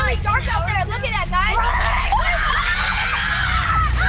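Several boys' voices talking and calling out over each other, turning about two seconds in into overlapping shouting, over a low rumble.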